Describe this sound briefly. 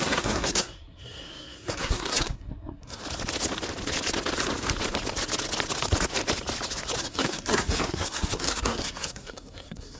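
Nylon sleeping bag and inflatable pillow rustling and crinkling as they are rolled up and squeezed by hand.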